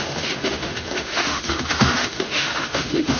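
Rustling and scraping of packing material: foam end blocks and a plastic bag being handled and pulled against a cardboard box, with small scattered clicks and knocks.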